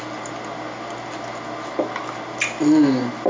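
Eating noises, soft mouth clicks and smacks, over a steady room hum. About three seconds in comes a short wordless vocal sound from the eater, then two sharp smacks.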